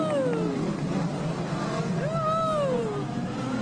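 Dirt-track race cars' engines running steadily in the background, with a person's voice calling out twice over them, each a long call that rises and then falls.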